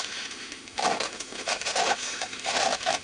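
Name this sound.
plastic bag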